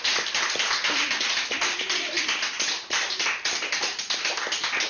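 Hand clapping: many sharp claps in quick succession.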